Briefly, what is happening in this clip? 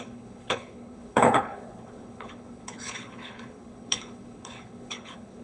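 Metal spoon stirring a thick mustard-and-yogurt marinade in a ceramic bowl, scraping and clinking against the bowl at irregular moments.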